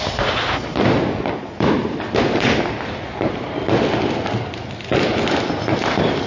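Fireworks and firecrackers going off at an irregular pace: about a dozen sharp bangs, some louder and closer than others, each trailing off in echo. The loudest bang comes about half a second in.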